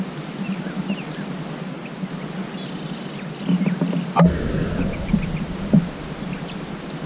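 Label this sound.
outdoor ambience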